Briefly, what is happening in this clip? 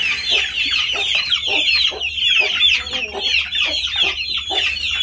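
A flock of young chicks peeping nonstop in rapid, overlapping high chirps, hungry and waiting for feed. A hen clucks lower underneath.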